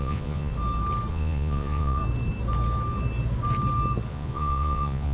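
Wing van truck's reversing alarm beeping steadily about once a second, with the truck's engine running underneath. The truck is backing up.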